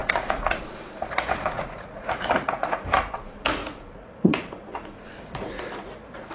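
Hand-cranked wooden automaton running, its cams, levers and wooden parts clicking and knocking irregularly as the crank is turned.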